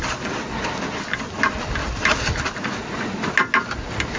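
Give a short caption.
Small hex driver bit working a set screw on a 3D printer's aluminium frame: low handling rumble with a few light metallic clicks.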